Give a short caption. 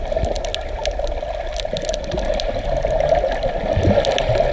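Muffled underwater sound picked up by a submerged camera: water sloshing and gurgling around it, with scattered small clicks throughout and a few dull thumps.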